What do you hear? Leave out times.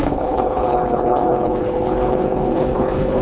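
Sportbike engine running at steady speed under way, its pitch holding.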